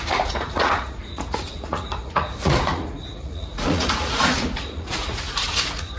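Groceries being set down on a kitchen counter: a few light knocks, the loudest a little under three seconds in, and a stretch of plastic packaging rustling around four seconds in.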